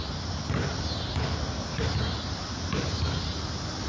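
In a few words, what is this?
basketball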